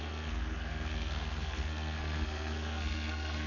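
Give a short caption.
Mahindra 265 tractor's three-cylinder diesel engine working hard, pulling a heavily loaded trolley hard enough to lift the front wheels.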